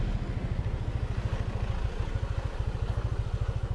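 Motor scooter riding along a dirt lane, its engine running under heavy wind buffeting on the microphone, which makes a steady, low rumble.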